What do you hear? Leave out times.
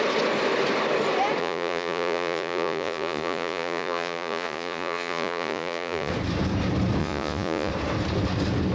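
Historic passenger train running on the line, heard from the open end platform of a coach: a steady, even rumble of wheels on the track, with the occasional faint knock.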